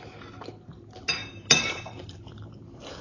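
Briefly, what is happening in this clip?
Chewing mouthfuls of biryani, with a steel spoon scraping and clinking against the plate.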